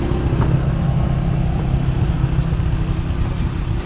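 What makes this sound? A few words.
motorcycle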